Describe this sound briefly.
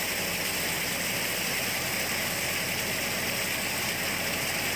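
Mahindra Arjun Novo 605 DI-i tractor's diesel engine running steadily under load, driving a rotavator whose spinning blades churn through wet paddy mud.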